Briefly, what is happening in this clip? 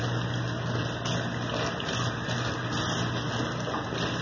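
Bathroom sink faucet running steadily as hands are rinsed under the stream, with irregular splashes and spatters of water.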